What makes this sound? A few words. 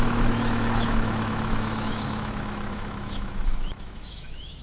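toy tractor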